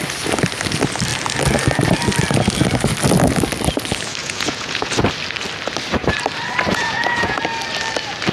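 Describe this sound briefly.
Steady heavy rain, with many sharp drops striking surfaces close by and a few louder clusters of hits.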